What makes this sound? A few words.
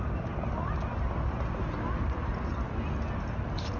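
calls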